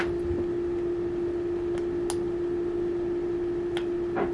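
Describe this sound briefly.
A steady low electrical hum on one pitch from the radio test bench, with scattered light clicks and taps from handling the equipment.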